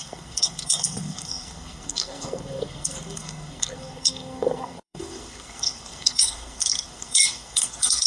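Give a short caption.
A cat eating rice from a glass bowl: faint, quick wet chewing clicks, with its teeth and tongue clinking against the glass, in irregular runs with short pauses between.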